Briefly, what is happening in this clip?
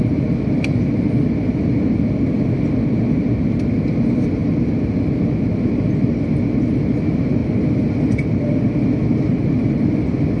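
Airbus A330-200 cabin noise in flight, heard from a window seat behind the wing: a steady deep rumble of the engines and airflow with a faint, steady high whine above it.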